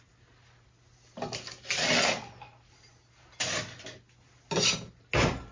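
Ice cubes dropped from an ice bucket into a metal cocktail shaker tin in three separate clattering bursts, then one sharp metallic smack near the end as the two shaker tins are pushed together to seal.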